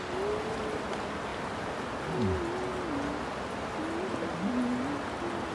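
Steady, even hiss of rain pattering on the plastic roof of a fig greenhouse, with faint low voice sounds now and then.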